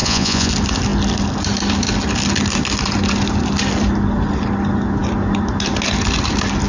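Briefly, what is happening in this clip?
Craft knife blade shaving and carving a dry, crumbly bar of soap.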